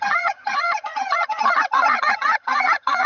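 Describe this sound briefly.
A large flock of wild geese calling overhead.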